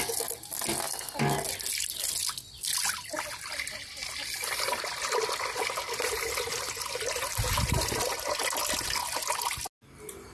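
A stream of water pouring and splashing into an old cast-iron cauldron, rinsing loosened rust out of it. It cuts off abruptly near the end.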